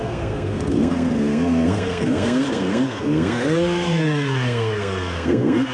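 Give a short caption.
Several enduro dirt bike engines, two-stroke KTMs among them, revving up and down at once with their pitches crossing, as the bikes are worked up a steep dirt climb.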